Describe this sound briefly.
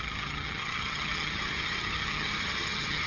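Go-kart engine running at speed, heard from the kart's own onboard camera, its note rising and falling through the laps.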